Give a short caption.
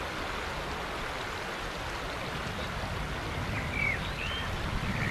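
River water flowing and lapping against a rock ledge at the water's edge, a steady rushing, with short high bird chirps scattered through it.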